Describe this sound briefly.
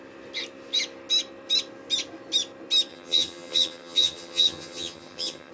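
Newly hatched duckling peeping.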